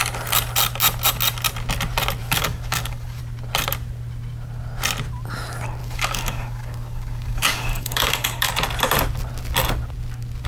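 Ratchet wrench clicking in quick runs as a battery terminal clamp nut is tightened onto the battery post, with a short pause about halfway through.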